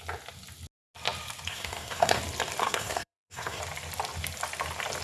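Batter-coated coriander pakoras deep-frying in hot oil in a pan: steady sizzling with many small crackling pops, breaking off for a moment twice.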